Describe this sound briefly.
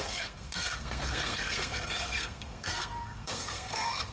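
Chopped garlic sizzling in hot oil in a steel wok, stirred with a metal wok spatula that clicks and scrapes against the pan.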